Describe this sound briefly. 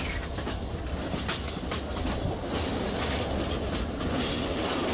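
Passenger train running along the track, heard from on board: wheels clicking over rail joints over a steady rumble and rattle of the carriages.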